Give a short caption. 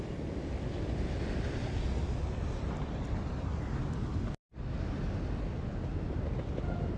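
Wind buffeting the microphone over the steady wash of surf breaking on a sandy beach.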